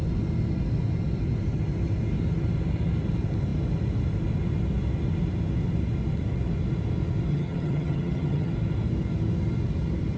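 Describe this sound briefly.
Steady cabin rumble of a jet airliner's engines and rushing air, heard inside the cabin beside the wing during the approach to landing, with faint steady whining tones above the rumble.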